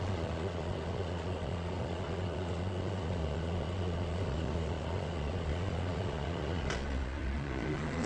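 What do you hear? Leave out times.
Frigomatic soft-serve ice cream machine running with a steady electric hum.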